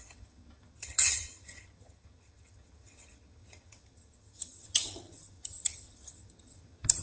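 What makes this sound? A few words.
cookware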